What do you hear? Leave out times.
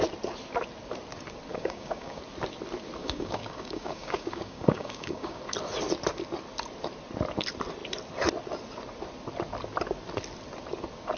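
Close-miked biting and chewing of Chinese blood sausage in its soft casing, an irregular run of clicky, wet mouth sounds.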